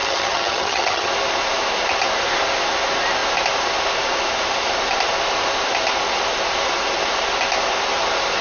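Computer mouse clicking, about six faint, sharp clicks at irregular intervals over a steady low hiss.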